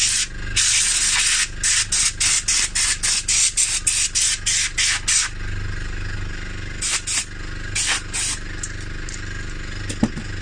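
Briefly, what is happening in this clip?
Compressed-air blow gun on an airline hissing as it blows dust and grit out from between the bare key switches of a mechanical keyboard.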